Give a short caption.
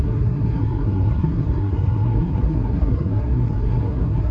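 Steady jet-engine and airflow noise inside the cabin of an Airbus A220 climbing after takeoff, heard beside its Pratt & Whitney PW1500G geared turbofan.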